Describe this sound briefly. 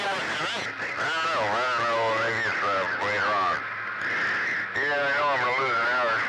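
Voices of distant stations received over a CB radio, buried in static and a low hum.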